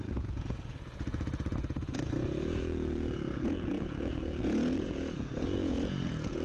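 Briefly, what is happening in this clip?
KTM EXC 450 enduro bike's single-cylinder four-stroke engine revving up and down over and over as it is ridden.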